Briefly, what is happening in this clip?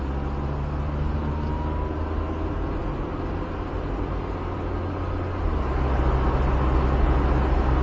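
Car engine idling, heard from inside the cabin.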